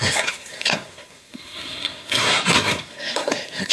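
Thin-bladed hand saw cutting a small wooden lattice bar held in a wooden saw guide, shaping the tenon on the bar: a few short rasping saw strokes about two seconds in, with single wooden knocks before and after and a quiet gap in between.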